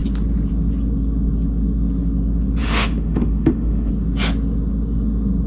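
Steady low hum with two short rustling whooshes and a light knock about three and a half seconds in, typical of a handheld camera being moved and brushed around an engine on a stand.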